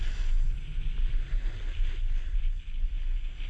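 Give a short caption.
Edges of the camera-wearer's board or skis scraping and hissing over firm, packed snow, swelling and fading in surges with each carved turn, over a low wind rumble on the microphone.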